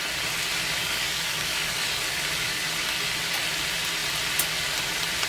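Shredded cabbage frying uncovered in a cast-iron skillet: a steady sizzle, with one faint pop about four and a half seconds in.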